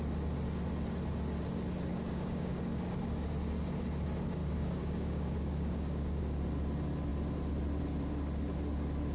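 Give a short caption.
Light airplane's piston engine and propeller running loud, heard from inside the cockpit.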